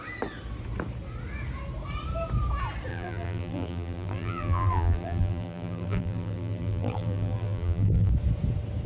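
Several high-pitched rising-and-falling voice calls in the background through the first half, then a few low rumbling thuds late on.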